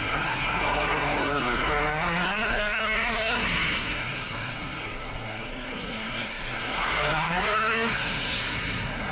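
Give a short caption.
Tuned two-stroke racing scooter engine at full throttle on track.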